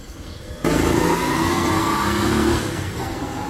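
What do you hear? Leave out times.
Street ambience.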